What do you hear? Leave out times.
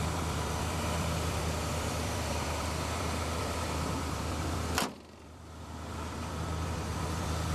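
Dodge 318 V8 idling steadily.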